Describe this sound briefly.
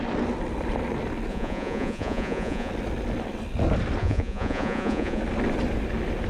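Mountain bike rolling down a dirt singletrack: tyres rumbling over packed dirt and roots, with the bike rattling and knocking over bumps.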